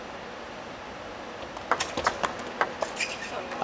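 Table tennis rally: a celluloid-type ball clicking quickly back and forth off the rackets and bouncing on the table. The clicks start about halfway through after a quiet pause and stop just before the end.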